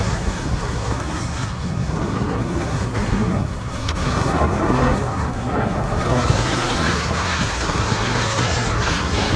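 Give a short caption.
Wind buffeting the microphone of a skier's action camera on a fast downhill run, with the hiss of skis on packed snow.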